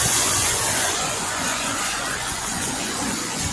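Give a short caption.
Street traffic on a wet, slushy road.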